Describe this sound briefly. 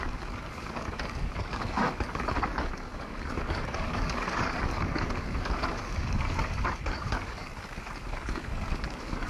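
Downhill mountain bike ridden fast down a rocky gravel trail: tyres crunching and rolling over loose stones and dirt, with the bike rattling and knocking over rocks and roots, and wind rumbling on the helmet- or bike-mounted camera's microphone.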